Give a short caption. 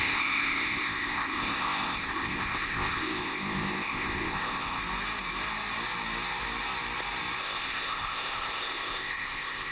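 Dirt late model race car's V8 engine heard from inside the cockpit at racing speed. Its pitch rises and falls again and again as the car goes down the straights and around the turns.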